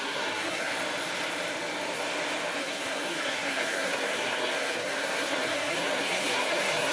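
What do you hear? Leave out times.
CAT Lexion combine harvesting corn: the engine and threshing machinery running steadily with a constant hum.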